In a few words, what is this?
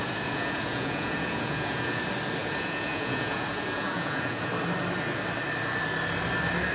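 car polisher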